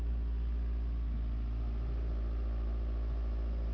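Steady, loud low drone of a camper van driving at constant speed, its engine and road noise holding one unchanging pitch.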